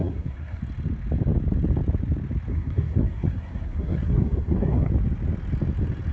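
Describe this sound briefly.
Farm loader tractor's engine running as the tractor drives up and over a wooden plank bridge.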